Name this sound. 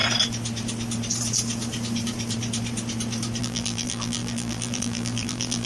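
sesame seeds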